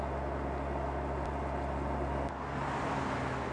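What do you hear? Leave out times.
Mercedes-AMG CLS 53's turbocharged 3.0-litre inline-six running at a steady cruise over tyre and road noise.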